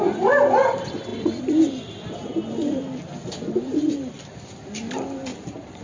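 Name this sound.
pigeon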